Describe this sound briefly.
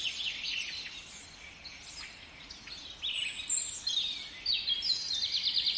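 Several songbirds singing at once.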